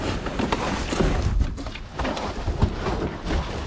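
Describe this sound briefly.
Cardboard box and metal chair parts being shifted and pulled about, with irregular knocks, clatter and scraping over a low rumble on the microphone. The box is soft and crumbling as it is handled.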